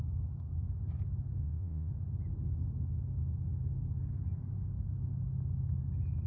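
Steady low outdoor rumble, even in level throughout, with a brief faint high chirp near the end.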